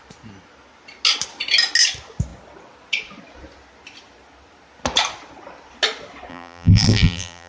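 Metal clinks and knocks as a cast-iron cylinder barrel is handled and lowered over the piston and onto the studs of a Yezdi/Jawa engine: scattered sharp contacts, the loudest a heavier knock with a low thud near the end.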